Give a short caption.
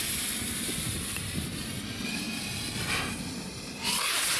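Small Rubro Speed Rocket firework: a long hiss as its fuse is lit with a torch lighter and burns.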